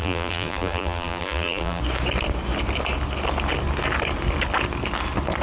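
A person chewing a mouthful of sushi roll, with irregular small clicks and wet mouth sounds throughout.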